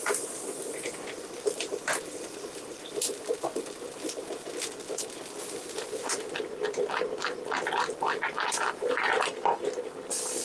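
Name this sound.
spoon stirring pot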